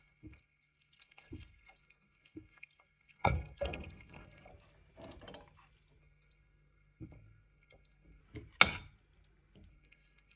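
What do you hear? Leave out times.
A metal utensil clinking and scraping against a metal frying pan and a ceramic plate as pasta is lifted out and served.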